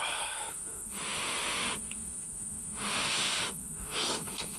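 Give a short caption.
A person blowing on and slurping hot ramen noodles.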